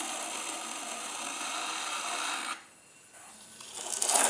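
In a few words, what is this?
pottery scraper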